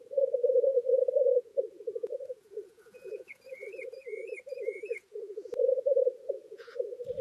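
Male black grouse bubbling (rookooing): a continuous, pulsing low cooing from the lekking cocks. Near the end one cock gives a loud hissing 'sneeze' call lasting under a second, and another bird calls faintly in the middle.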